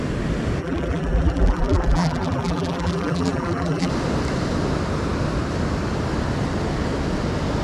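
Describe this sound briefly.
Steady rush of surf breaking and washing up a sandy beach, with wind rumbling on the microphone.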